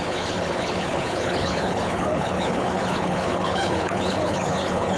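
A flock of birds calling: a steady, dense chatter of goose-like honks, with a sharper call about four seconds in.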